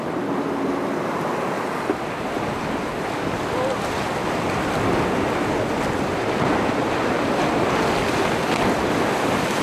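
Steady wash of breaking waves and surf, with wind buffeting the microphone. A few faint sharp clicks come about one and a half, six and a half and eight and a half seconds in.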